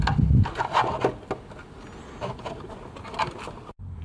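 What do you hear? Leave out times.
Scattered clicks, taps and rattles of electric-scooter parts and wiring being handled and fitted back into the deck.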